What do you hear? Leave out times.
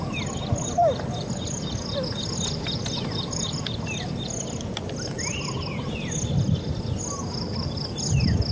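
Outdoor insect chorus: insects chirping in repeated pulsing trains over a steady high-pitched whine, with scattered short bird chirps.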